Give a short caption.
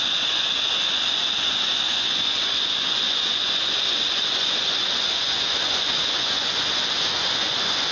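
Whitewater waterfall and rapids pouring over rock: a steady, loud rush of water.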